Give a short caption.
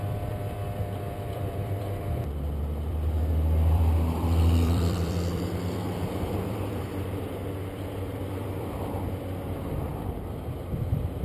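Carbureted scooter engine running steadily uphill, its carburetor needle just lowered one notch and idle reset after it overheated. There is wind noise on the microphone.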